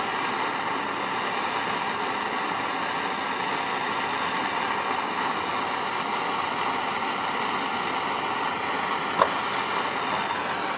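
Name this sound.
gas torch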